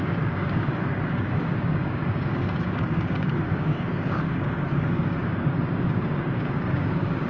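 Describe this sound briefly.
Steady road and engine noise of a moving car, heard inside its cabin.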